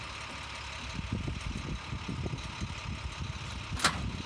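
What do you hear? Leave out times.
Box truck's engine idling steadily, with irregular clanks, knocks and rumbles as a loaded pallet is moved on a hand pallet jack across the truck's lowered liftgate and onto the pavement.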